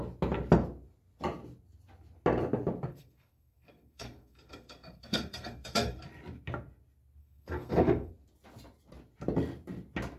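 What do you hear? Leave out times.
Wooden float-frame moulding pieces being set down and shifted on a wooden workbench: a series of irregular knocks and thunks.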